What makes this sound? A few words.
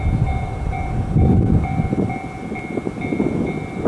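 crossing bell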